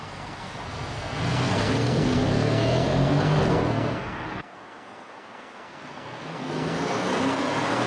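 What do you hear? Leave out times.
Mercedes ML63 AMG's 5.5-litre biturbo V8 accelerating past with its exhaust note building loud.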